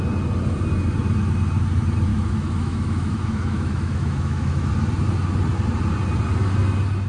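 Single-engine seaplane's engine and propeller running with a deep, steady drone, heard from inside the cockpit.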